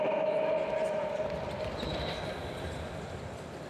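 Handball players' bodies and shoes thudding and shuffling on a wooden sports-hall floor as they roll and jump over one another, with the hall's echo of a shouted command fading out in the first second or two.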